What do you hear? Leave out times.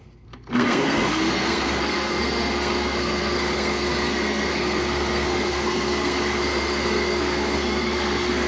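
Countertop blender running on a jar of salsa: a few light clicks.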